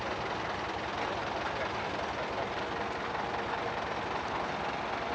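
Diesel truck engine running steadily with an even low rumble.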